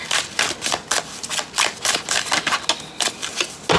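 A tarot deck being shuffled by hand: a run of light, irregular card clicks. It ends with one louder slap near the end as a card is laid on the table.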